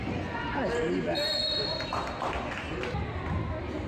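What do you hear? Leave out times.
A basketball being dribbled and bounced on a hardwood gym floor during a game, with players' and spectators' shouts and calls echoing in the large gym.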